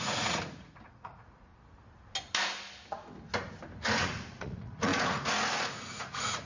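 Cordless impact driver with a 16 mm socket hammering in a series of short bursts, loosening and backing out the bolts of a truck's factory jounce bumper.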